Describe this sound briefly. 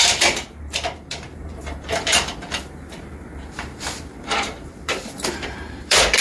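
A ToughBuilt folding sawhorse's metal legs and locking mechanism clacking as it is opened and handled.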